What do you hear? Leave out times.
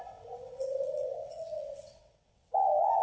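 Spotted dove cooing: two phrases, each a warbling run of notes that trails off into a lower, softer note.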